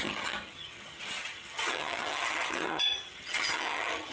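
Dented sheet-metal engine-hood panel of a Cat 320GC excavator being turned over on a steel plate: several scraping, rattling bursts as it slides and shifts, with one sharp metallic clink that rings briefly about three seconds in.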